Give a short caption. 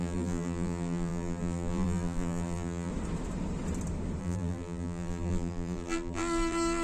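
Volvo B11R coach driving at speed, heard from the driver's cab, with a steady engine and road rumble.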